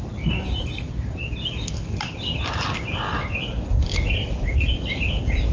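Small birds chirping over and over, with a few sharp clicks and cracks of crab shell being broken and picked apart by hand.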